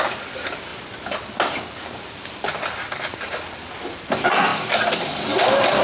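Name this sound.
sewing machine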